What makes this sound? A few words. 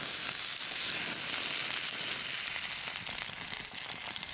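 frying steak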